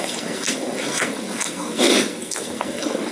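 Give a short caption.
Close-up mouth sounds of a man eating boiled pork curry and rice by hand.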